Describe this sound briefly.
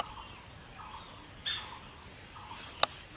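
Birds calling in short, repeated chirps, with a few sharp clicks.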